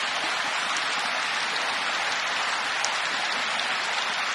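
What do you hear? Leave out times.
Steady rain, an even hiss of many small drops that holds at one level throughout.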